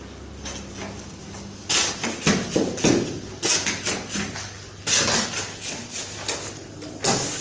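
Steel shovel scraping across a concrete floor and cutting into a heap of sand-and-cement mortar as it is mixed. It comes as a run of rough scrapes, a little more than one a second, starting about one and a half seconds in.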